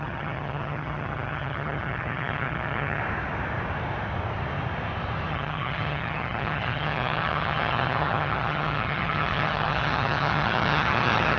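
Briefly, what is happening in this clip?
An Airbus A320's twin turbofan engines on final approach, growing louder as the airliner comes in and passes.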